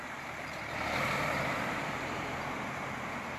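Street traffic: a vehicle passing close by, its noise swelling about half a second in and slowly fading, with a low engine hum underneath.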